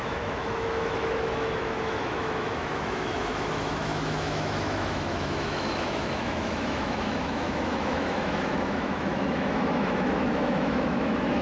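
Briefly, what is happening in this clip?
Jet airliners climbing out after takeoff. First an Airbus A320's engines, with a whine that slides down in pitch as it draws away.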